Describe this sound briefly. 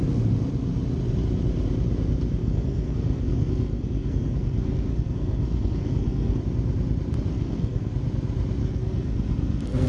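Petrol sport motorcycle engines running together at low revs, a steady rumble.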